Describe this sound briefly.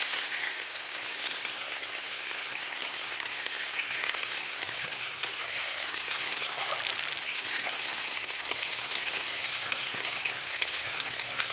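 Wood fire crackling under a hot stone slab with chicken and vegetables sizzling on it: a steady hiss with frequent sharp pops.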